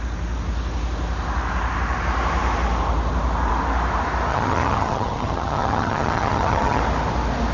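Approaching train: a broad rumble that slowly gets louder over a steady low drone.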